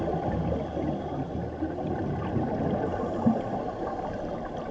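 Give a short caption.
Muffled underwater sound through a GoPro Hero3's waterproof housing.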